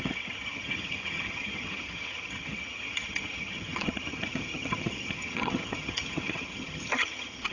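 Mountain bike ridden over a rough dirt trail, heard through a camera riding on the bike or rider: a steady hiss with scattered rattles and sharp knocks from the bike jolting over bumps. The loudest knocks come about four seconds in and again twice near two-thirds of the way through.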